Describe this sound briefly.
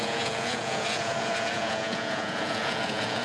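Several racing outboard engines on small race boats running flat out together, a steady, high, overlapping engine whine that holds its pitch with only slight drifts.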